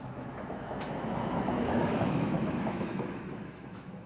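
A passing vehicle whose rumble swells to a peak about halfway through and then fades away, with a brief click about a second in.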